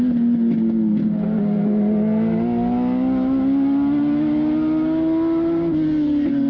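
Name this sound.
race car engine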